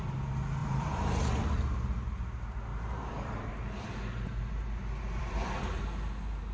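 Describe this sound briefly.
Car driving, with a steady low road-and-engine rumble.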